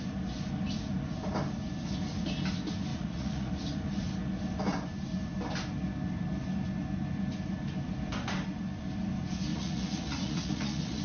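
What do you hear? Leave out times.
Stir-frying in a wok over a high-flame restaurant wok burner: the burner and extractor hood run with a steady roar while the metal ladle scrapes and clanks against the wok again and again.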